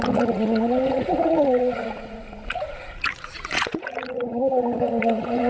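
A child's voice heard underwater through the water, held as two long, slightly wavering notes about two seconds each with a break in the middle. Bubbles crackle throughout, with a short rush of water noise in the break.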